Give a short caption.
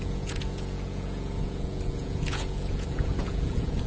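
A small engine running steadily, with three brief sharp clicks over it.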